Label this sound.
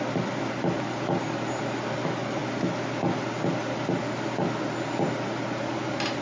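knife chopping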